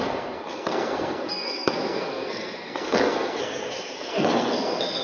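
Squash rally: the rubber ball struck by racquets and slapping off the court walls in sharp hits about once a second, each ringing briefly in the hard-walled court, with sneakers squeaking on the wooden floor.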